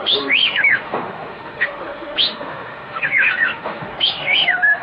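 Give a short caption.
Red-whiskered bulbul singing.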